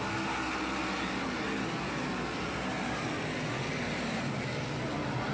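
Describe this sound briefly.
A pack of 358 modified dirt-track race cars lapping the oval, their small-block V8 engines running loud and continuous, rising and falling in pitch as cars pass.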